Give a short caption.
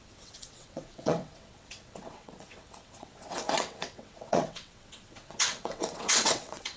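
Handling noise from a satellite speaker wall-mount bracket and its packaging.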